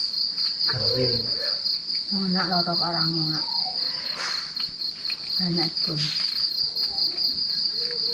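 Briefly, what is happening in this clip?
Night crickets chirring in a continuous high-pitched trill that does not let up.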